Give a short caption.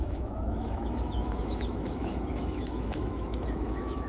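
Rural outdoor ambience: many short bird chirps over a steady low rumble.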